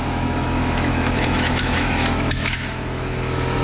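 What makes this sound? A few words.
nail gun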